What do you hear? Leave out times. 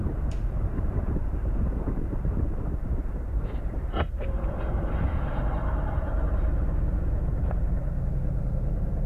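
Riding noise from a 2021 Harley-Davidson Road Glide's Milwaukee-Eight V-twin: a steady engine and wind rumble.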